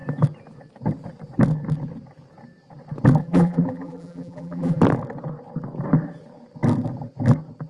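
Mountain bike ridden over a bumpy dirt trail: irregular knocks and rattles as the bike jolts over the ground, over a low rushing noise from the tyres and air.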